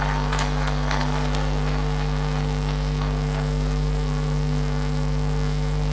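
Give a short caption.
Steady low electrical mains hum with a stack of unchanging overtones.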